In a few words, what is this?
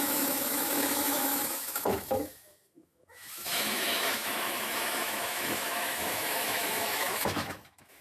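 chainsaw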